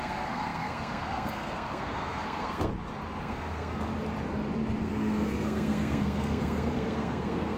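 Street traffic: a steady rumble of road noise, with a vehicle engine hum growing louder from about three and a half seconds in and easing off near the end. A single sharp click sounds about two and a half seconds in.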